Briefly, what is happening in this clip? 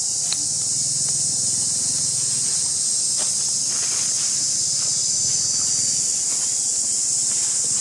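Steady high-pitched drone of a chorus of insects, with a few faint clicks now and then.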